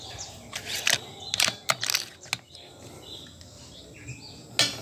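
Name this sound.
handling noise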